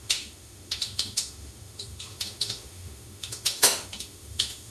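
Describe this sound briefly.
Tempering in hot oil in a stainless steel pot: mustard seeds, cumin and chana dal crackling and sizzling, with scattered sharp clinks and scrapes of a steel slotted ladle against the pot.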